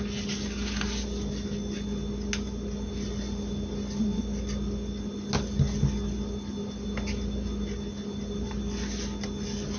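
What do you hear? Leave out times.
Paper being handled against a steel ruler on a cutting mat.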